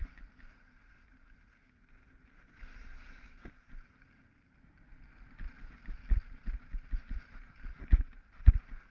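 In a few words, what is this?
skis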